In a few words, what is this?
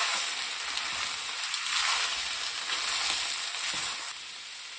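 frying food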